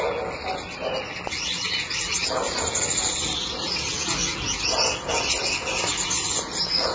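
Gouldian finches calling and singing: a steady chatter of high, thin chirps and buzzy trills.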